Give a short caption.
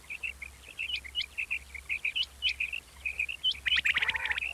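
Male quails calling: a dense run of short, high chirps and rapid trills from several birds overlapping.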